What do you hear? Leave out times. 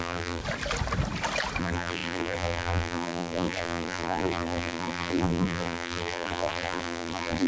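Lake water splashing at the edge of a rock shore as a hooked northern pike thrashes and is landed by hand, with irregular sharp splashes over small waves lapping.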